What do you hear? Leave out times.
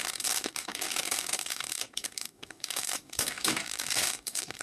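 A yellow plastic blind-bag packet crinkling and crackling as it is handled and torn open.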